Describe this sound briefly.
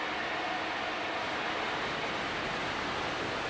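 Steady loud hiss of steam blowing from the open cylinder drain cocks of the LNER A4 steam locomotive 60007 Sir Nigel Gresley, with no exhaust beats heard.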